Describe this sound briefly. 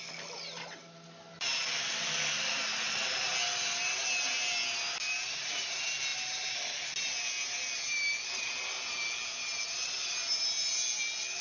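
Makita circular saw ripping through a thick hardwood slab, a loud, steady, high-pitched cutting noise.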